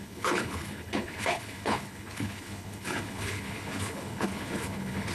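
Steel spatula stirring thick chicken curry in a kadai, with irregular clinks and scrapes against the pan about every half second to second.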